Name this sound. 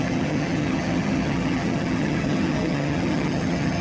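mechanical hum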